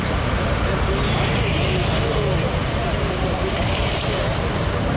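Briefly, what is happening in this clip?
Fire engine's engine and pump running steadily while feeding a hose line: a continuous low hum with a faint held tone over it.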